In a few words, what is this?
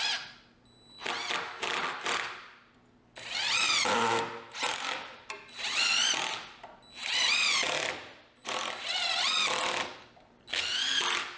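power drill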